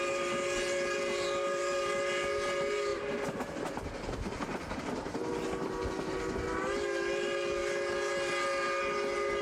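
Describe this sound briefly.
Steam whistle of the train's K-28 locomotive 473, heard from the caboose at the rear.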